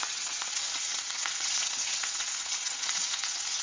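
Chicken combs frying in hot oil in a pan: a steady sizzle broken by many small sharp pops and crackles of spitting oil.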